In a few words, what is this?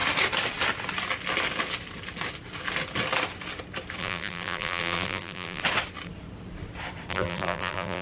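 plastic bag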